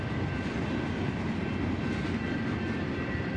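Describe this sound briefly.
Norfolk Southern freight locomotive's air horn sounding a chord of several notes.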